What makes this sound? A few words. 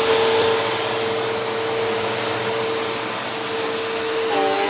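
vacuum cleaner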